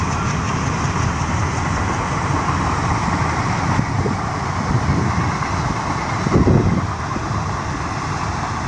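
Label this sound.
train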